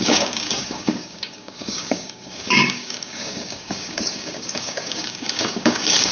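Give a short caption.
Groceries being handled in a cardboard box.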